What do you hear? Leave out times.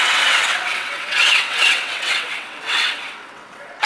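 Radio-controlled crawler chassis's motor and gears whining in two long runs as it drives back and forth, the pitch rising and falling with the throttle.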